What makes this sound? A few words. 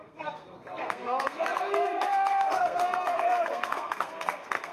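shouting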